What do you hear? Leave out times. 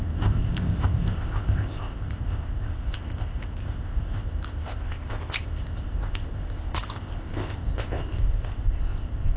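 A person chewing and biting food close to the microphone, with many sharp, crunchy clicks scattered throughout, over a steady low hum.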